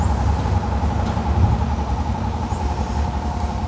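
Steady low rumble with a faint constant hum underneath: outdoor background noise with no distinct event.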